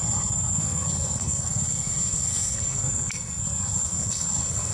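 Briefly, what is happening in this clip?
A steady, high-pitched insect drone.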